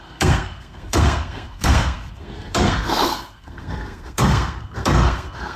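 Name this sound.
sledgehammer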